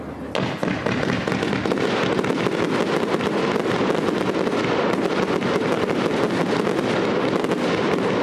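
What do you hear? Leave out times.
Large professional fireworks display.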